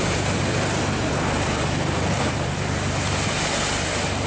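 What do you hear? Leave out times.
Breaking surf and churning sea water, with wind buffeting the microphone and a low steady rumble underneath.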